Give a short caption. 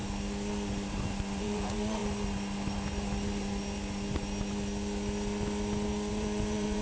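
In-car sound of a VW Fun Cup race car's engine at full throttle, holding a steady note that creeps slightly higher over heavy wind and road noise.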